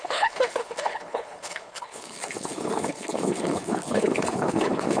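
A woman's laughter trailing off in the first second or so. After a cut, a steady rustling haze of wind and lapping water around a small open boat that slowly grows louder.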